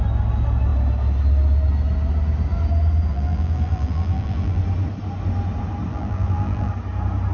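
A Class 66 diesel locomotive's two-stroke V12 engine runs as the loco rolls slowly past at close range: a deep rumble that eases about four and a half seconds in. Faint whining tones slowly rise in pitch over it.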